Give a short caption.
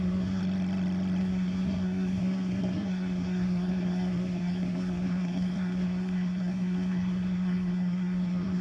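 Supercar engine running at a steady speed with one even note.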